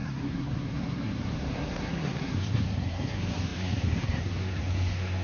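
An engine running steadily, its low hum dropping to a lower, stronger note about a third of the way in.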